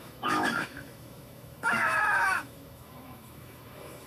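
Two short, high, voice-like cries, the second louder and longer with a wavering pitch.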